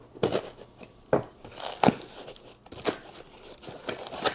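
A small cardboard box being torn open and its packaging handled: irregular crunching, tearing and crinkling, a handful of sharp strokes scattered through.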